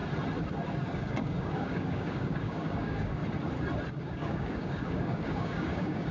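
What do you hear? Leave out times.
Steady road and engine noise inside a moving car, its tyres running on a rain-soaked highway.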